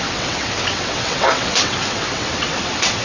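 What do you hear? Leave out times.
Four or five faint, sharp plastic clicks at irregular intervals as an Apeman action camera is handled and taken off its selfie-stick mount, over near-silent room tone.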